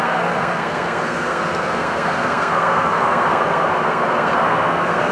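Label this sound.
ship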